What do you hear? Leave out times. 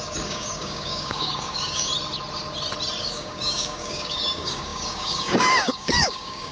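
Birds chirping and calling.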